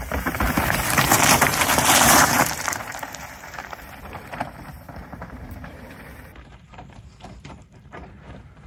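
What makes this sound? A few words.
bicycle tyres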